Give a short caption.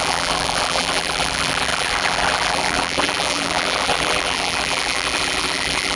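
2003 BMW 325i's 2.5-litre inline-six engine idling steadily, heard from the open engine bay.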